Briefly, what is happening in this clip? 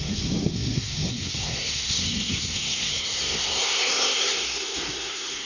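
Zipline trolley running along the cable.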